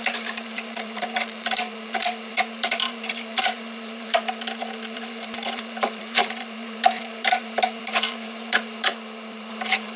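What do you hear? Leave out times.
A steady low hum runs throughout.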